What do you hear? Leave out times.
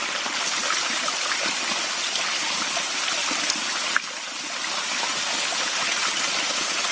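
Small artificial waterfall in an aviary, water trickling and splashing steadily over rocks.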